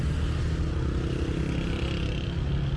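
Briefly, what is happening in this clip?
Busy city street traffic: a steady rumble of passing cars.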